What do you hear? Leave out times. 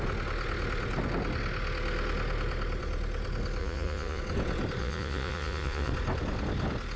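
Skid-steer loader's diesel engine running steadily at a constant speed, with a few short knocks and clanks now and then.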